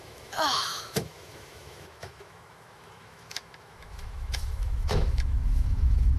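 A car door unlatches and opens with a few sharp clicks. About halfway through, a low rumbling drone swells in and grows steadily louder, with a single knock over it.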